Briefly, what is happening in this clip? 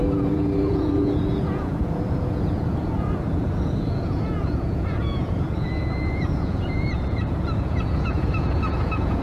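Small birds chirping and twittering over steady low outdoor background noise by the sea.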